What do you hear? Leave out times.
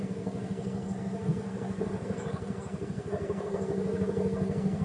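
An engine running steadily.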